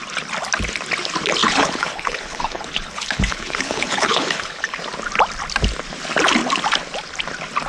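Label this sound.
kayak paddle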